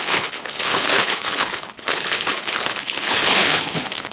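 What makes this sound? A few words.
plastic bag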